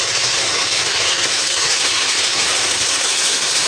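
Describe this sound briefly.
Two steam locomotives pulling a passenger train, their exhaust chuffing in a fast, even rhythm over a steady rush of noise.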